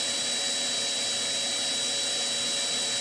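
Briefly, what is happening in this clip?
Handheld hair dryer running on its highest heat setting.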